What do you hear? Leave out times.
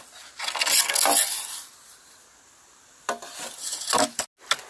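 Machete chopping green bamboo poles.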